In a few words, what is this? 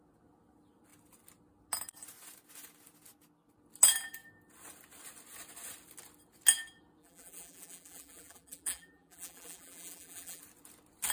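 ceramic bowl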